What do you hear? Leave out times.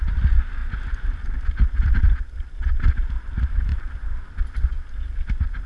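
Mountain bike riding over a dirt singletrack: wind buffeting the microphone and a steady low rumble from the tyres on the trail, broken by frequent knocks and rattles as the bike jolts over bumps and roots.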